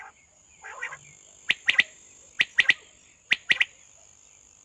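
Female rain quail calling: two softer, raspy notes first, then three loud bursts of three short, sharp notes each, about a second apart.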